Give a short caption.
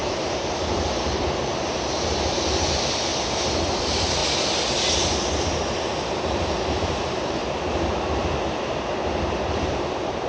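N700A Shinkansen train pulling out of the station, its cars rolling past at gathering speed with a steady rumble that grows slightly louder.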